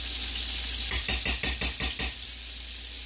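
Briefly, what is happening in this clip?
Shrimp sizzling in hot oil in a nonstick frying pan, a steady hiss.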